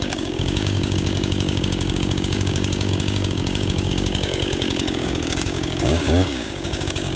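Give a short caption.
Stihl two-stroke chainsaw running at idle.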